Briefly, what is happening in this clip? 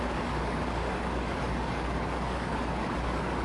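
Diesel semi-truck engines running steadily, with a low engine hum underneath.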